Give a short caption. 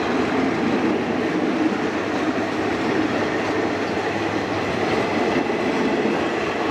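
Passenger train coaches rolling past close by, their wheels running on the rails in a loud steady rumble.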